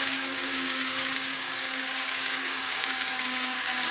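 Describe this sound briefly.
N-gauge KATO E233-3000 series model train running steadily on its track: a constant high rattle of wheels on rail, with a low motor hum whose pitch wavers slightly.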